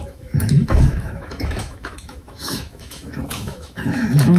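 Eating sounds: chewing and wet mouth clicks, with two short hummed 'mmm's from a full mouth, one about half a second in and one near the end.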